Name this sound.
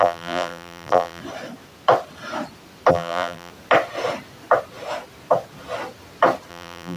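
scraper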